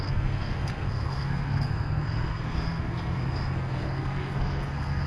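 Outdoor ambience: a steady low rumble, with a faint high chirping repeated about twice a second.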